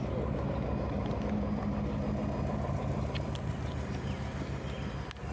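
Ford 312 cubic-inch Y-block V8 idling steadily, a low even rumble. A couple of light clicks near the end.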